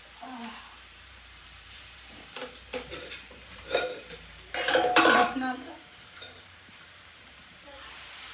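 Onion and spice paste sizzling in an iron kadai, with metal clinks and scrapes of a bowl and stirring utensil against the pan as the masala is added and stirred, loudest about four and a half seconds in.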